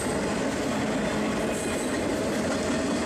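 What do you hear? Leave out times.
Autorack freight cars rolling past at speed: a steady rumble and clatter of steel wheels on the rails, with brief high wheel squeals here and there.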